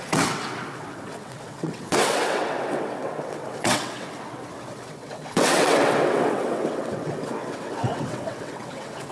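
Aerial fireworks bursting overhead: four sharp bangs in a row, about two seconds apart. The last is the loudest and trails off over a couple of seconds.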